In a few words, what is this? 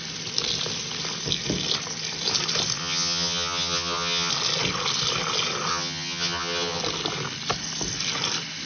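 water tap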